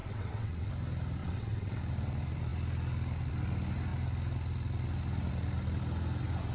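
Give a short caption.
ATV (quad bike) engine running steadily at low revs close by, a constant low hum.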